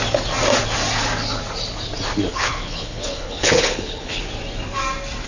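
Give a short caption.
Paper lining crinkling as it is pulled out of a hardened sand-and-cement vase casting.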